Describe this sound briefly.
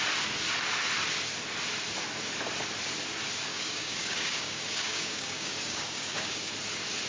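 A tack rag wiped over the faired surface of a boat hull, a continuous run of swishing rubbing strokes lifting off dust before painting.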